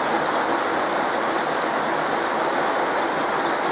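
Heavy rain falling steadily, an even hiss, with faint high chirps repeating over it.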